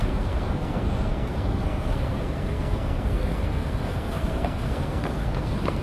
Birdcage Walk, London. - Birdcage Walk, London
Tourists, occasional traffic and joggers. Recorded on a Zoom H2n.